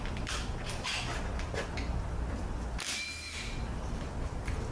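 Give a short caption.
A ZF5HP24 transmission pump housing being handled on a steel workbench.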